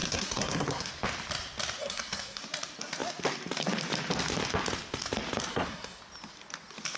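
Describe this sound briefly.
Paintball markers firing in rapid strings of shots during a game, with voices calling out between them.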